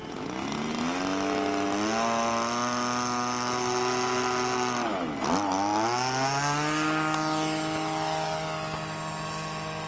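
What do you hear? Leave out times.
26 cc two-stroke engine of a large radio-control model airplane throttling up for the takeoff run.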